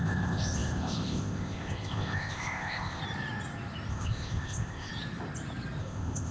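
Birds chirping and calling, with short high chirps and whistles scattered throughout, over a steady low outdoor rumble.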